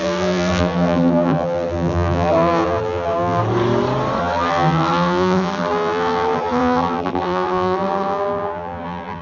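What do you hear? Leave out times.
Lamborghini supercars, among them a Huracán V10 and an Aventador V12, accelerating away one after another. Their engines rev up in repeated rising sweeps with brief dips between gears, and a few sharp cracks come from the exhausts.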